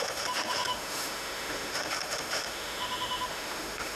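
African elephant feeding on dry brush: faint bursts of crackling and snapping twigs, about every two seconds.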